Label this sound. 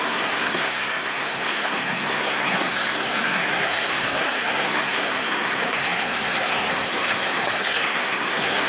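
noise hiss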